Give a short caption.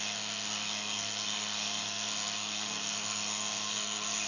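Small handheld electric power tool running steadily at a constant speed against the corroded metal around the water pump of a 302 V8.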